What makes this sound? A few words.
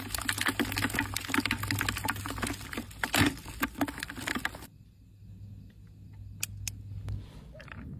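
eels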